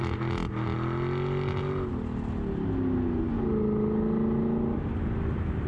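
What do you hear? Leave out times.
A car engine revving up and down again and again, in sections that cut abruptly from one to the next.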